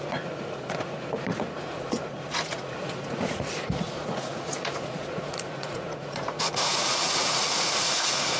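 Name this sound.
tyre valve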